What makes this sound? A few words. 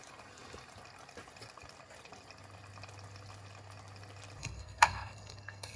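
simmering stew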